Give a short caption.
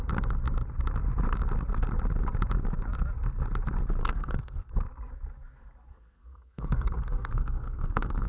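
Mountain bike ride on a dirt forest trail, heard from a camera on the rider: a steady rush of wind on the microphone over a low tyre rumble, with constant clicks and rattles from the bike jolting over bumps.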